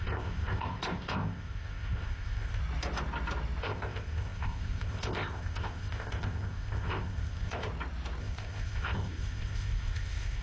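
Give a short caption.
1937 Allis-Chalmers M crawler's 4.9-litre four-cylinder petrol/TVO engine idling steadily, not yet fully warm.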